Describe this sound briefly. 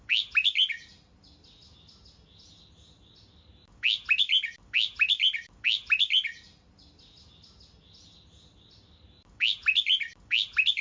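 Red-whiskered bulbul singing.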